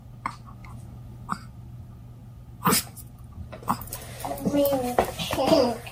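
A small dog's single short sneeze about three seconds in, in a quiet room, followed by voices near the end.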